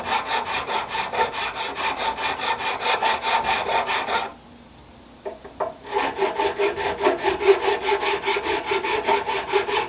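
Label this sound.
metal file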